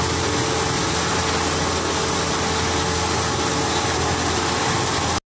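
1000 mm stretch film extrusion machine running steadily: a constant mechanical hum and hiss with a held mid-pitched tone. It cuts off suddenly about a second before the end.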